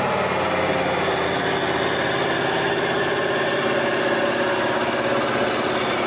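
Tatra 815 truck's air-cooled diesel engine working hard at steady revs while the truck climbs a steep dirt slope.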